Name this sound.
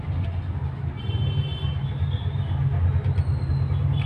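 rumble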